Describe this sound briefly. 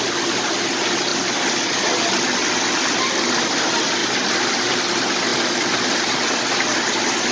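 Steady rush of running water, with a faint low hum under it.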